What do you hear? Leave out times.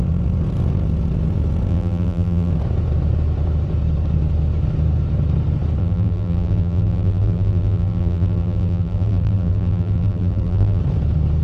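Tractor engine running steadily, heard close up from a camera mounted on the tractor as it plows snow, with a few faint ticks late on.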